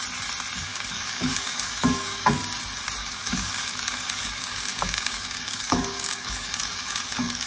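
Cubed pork sizzling as it browns in a non-stick wok, stirred with a wooden spatula that knocks and scrapes against the pan about once a second.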